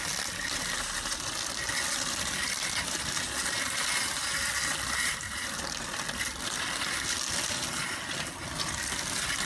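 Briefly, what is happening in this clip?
Homemade grass trimmer, a 12 V DC motor on a PVC pipe handle spinning a small cutting head, chopping through weeds with a dense crackling, rattling noise.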